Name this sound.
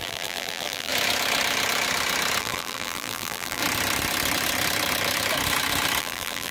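car engine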